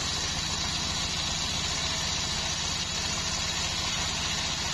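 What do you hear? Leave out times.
Homemade circular sawmill running steadily on its engine while the blade rips coconut-palm timber into boards. The saw's high whine changes in strength several times as cuts start and finish.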